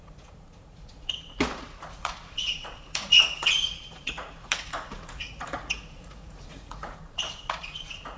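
Table-tennis rally: a celluloid ball clicking off paddles and the table in quick exchanges, with short high squeaks of shoes on the sports-hall floor and a heavy foot stamp about one and a half seconds in.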